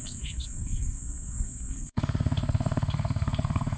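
Crickets chirping faintly over outdoor background noise; about halfway there is an abrupt cut, and a steady, low, pulsing drone takes over, louder than the chirping.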